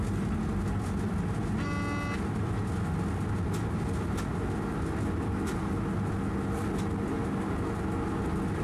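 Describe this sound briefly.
Steady, loud drone of a train running through a tunnel, heard from the driver's cab: rail and running-gear noise with a constant low hum from the traction equipment.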